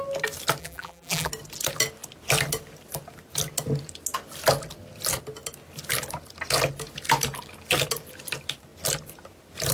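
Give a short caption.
Hands squishing and kneading thick slime in a bowl.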